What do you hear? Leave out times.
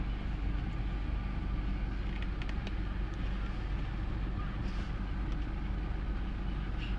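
Steady low rumble of a car's engine idling, heard inside the cabin.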